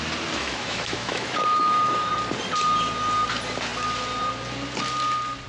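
A heavy machine's backup alarm beeping four times, each beep under a second long, over a running engine, with a few sharp knocks.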